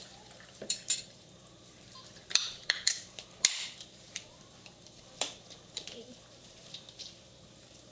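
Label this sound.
tableware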